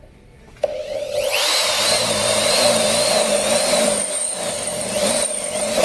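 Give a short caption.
Total 850W corded impact drill running at speed while a twist bit cuts into a steel plate.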